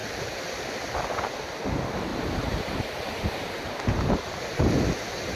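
Fast mountain stream rushing over rocks: a steady white-water wash, with several gusts of wind buffeting the microphone.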